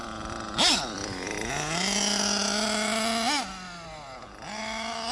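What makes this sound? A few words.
nitro RC engine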